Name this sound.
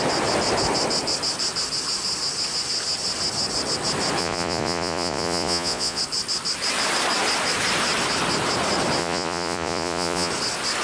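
waves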